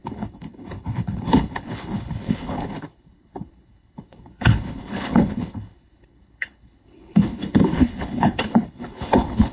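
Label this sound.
cardboard box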